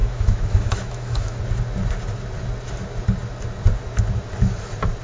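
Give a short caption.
Scattered light ticks and rustles of paper lining being handled and pressed into place inside a record player cabinet, over a steady low hum.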